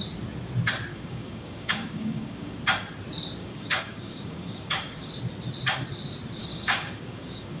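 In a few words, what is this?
ticking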